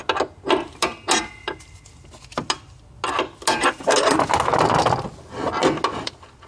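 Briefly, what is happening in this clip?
Metal spanner clicking and clinking on a lock nut, lifted off and refitted again and again to turn the nut a little at a time on the throttle cable's threaded adjuster.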